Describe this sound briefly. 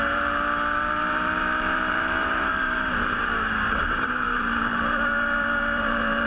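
Formula One car's engine heard onboard at speed.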